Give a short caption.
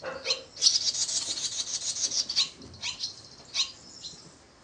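Barn swallows at the nest chirping and twittering: short high chirps keep coming.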